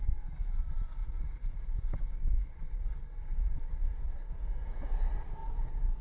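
Wind buffeting the microphone of a camera on a moving bicycle, a low, uneven rumble mixed with tyre noise on the asphalt.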